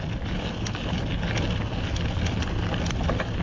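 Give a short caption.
Wind buffeting the microphone over the rumble of a knobby off-road tyre rolling on a dirt and gravel track.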